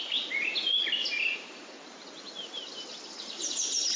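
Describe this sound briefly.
Small birds chirping and singing.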